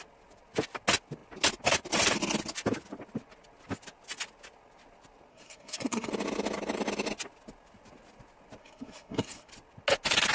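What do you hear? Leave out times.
Pneumatic upholstery staple gun firing staples into a recliner's frame: irregular sharp shots, some in quick runs, with knocks and handling of the chair between them.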